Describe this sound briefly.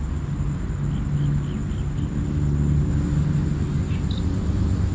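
Outdoor ambience: a steady low hum with a thin high steady whine.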